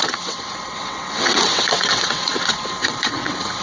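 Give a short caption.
Light handling noises: scattered clicks, taps and rustles as a hand moves a diagnostic cable around the car's centre console and plastic trim.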